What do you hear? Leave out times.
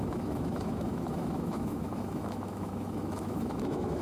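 Pickup truck engine running steadily as it rolls slowly along a dirt track.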